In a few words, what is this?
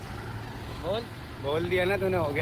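motorcycle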